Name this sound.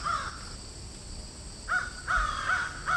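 crow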